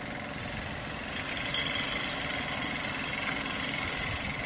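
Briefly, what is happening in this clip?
Heavy construction machinery and trucks working: a steady engine rumble.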